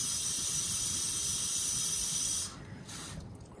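Kitchen faucet running a stream of tap water into the plastic water tank of an iLife Shinebot W450 robot mop, a steady hiss. It cuts off suddenly about two-thirds of the way through as the tap is shut off at the tank's minimum fill line.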